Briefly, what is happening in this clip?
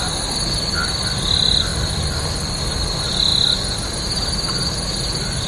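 Crickets and other insects trilling steadily at several high pitches.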